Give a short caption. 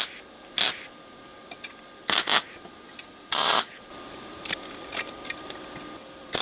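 Metal workshop handling sounds: sharp clinks and knocks at irregular intervals as steel pieces and hand tools are picked up and set down.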